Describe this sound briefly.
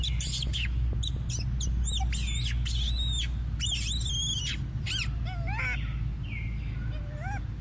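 Golden snub-nosed monkeys calling with many short, high-pitched chirps and squeaks that rise and fall in pitch, over a low steady rumble.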